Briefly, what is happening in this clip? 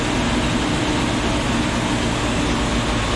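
Polaris Axys 800 snowmobile's two-stroke twin, on stock pipe and silencer, pulling on a dyno.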